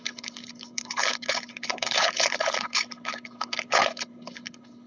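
Foil wrapper of a Topps Chrome trading-card pack crinkling and tearing as it is ripped open: a quick run of crackles with one sharp, loudest tear about four seconds in.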